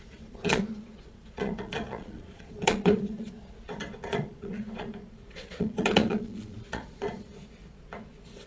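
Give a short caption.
Metal tools clinking, knocking and scraping against the fittings of a Honeywell water-heater gas control valve, worked on by hand: irregular sharp clicks and rubs.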